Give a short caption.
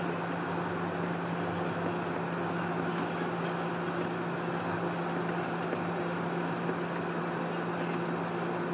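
Toronto Rocket subway train running through a tunnel, heard from inside the train: a steady rumble of wheels on rail with a constant low hum beneath it.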